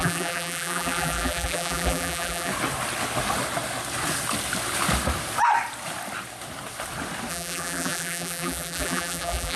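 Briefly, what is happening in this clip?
A dog splashing in a small pool as it snaps at the spray from a garden hose, water splashing and spattering throughout.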